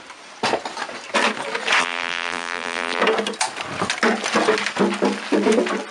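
Close rustling and knocking of clothing and gear rubbing against the recording device, with a string of irregular sharp cracks and knocks.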